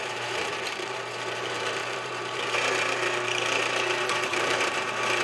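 Benchtop drill press running with a steady motor hum, its bit boring a hole through a metal bar; the cutting noise grows louder about two and a half seconds in.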